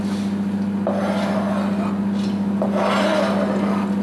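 A knife blade scraping chopped boiled egg across a plastic cutting board into a bowl, in two scraping passes, over a steady low hum.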